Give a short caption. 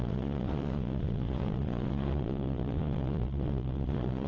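Strong wind buffeting an outdoor camera's microphone: a loud, low rumbling noise that swells and dips in gusts.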